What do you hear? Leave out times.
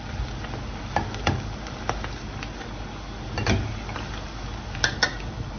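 Vadai fritters deep-frying in hot oil, a steady sizzle, with a few light clicks of a slotted metal spoon against the steel pan as they are turned.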